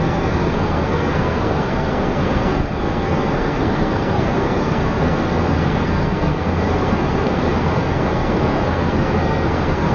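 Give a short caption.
Steady engine and road noise heard from inside a moving truck's cab.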